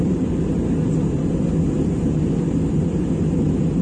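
Aircraft cabin noise in flight: a steady, deep rush of engine and airflow noise that does not change.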